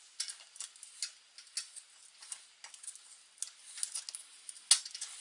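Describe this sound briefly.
Small metal clicks, taps and scrapes from taking apart a 1950s Doepke Adams pressed-steel toy road grader: a hooked tool works at the cap holding a rubber-tyred wheel on its axle.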